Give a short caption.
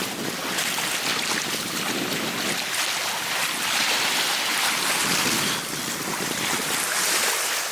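Wind gusting across the microphone over small waves lapping at the shoreline.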